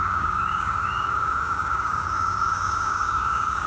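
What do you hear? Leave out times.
Brood X periodical cicadas singing in chorus.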